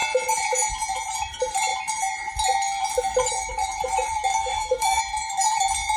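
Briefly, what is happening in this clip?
Bells on a grazing sheep flock clanking and jingling without a break, several bells sounding together.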